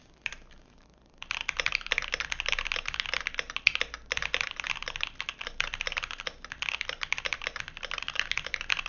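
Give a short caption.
A few single key clicks.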